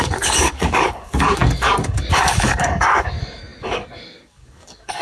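A mixed-breed dog panting in quick, uneven breaths that fade out about three and a half seconds in.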